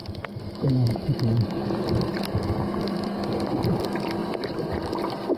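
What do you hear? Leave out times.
Muffled water sloshing and bubbling around a camera held underwater, in irregular surges with sharp knocks.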